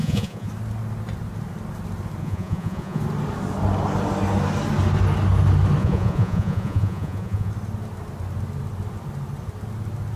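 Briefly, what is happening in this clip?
A vehicle passing by.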